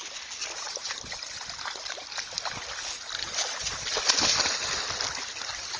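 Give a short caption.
Shallow lake water splashing and sloshing as dogs wade through it, with many small splashes.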